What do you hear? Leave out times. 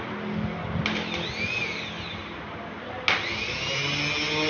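Suzuki Cultus starter motor run on the bench off a car battery.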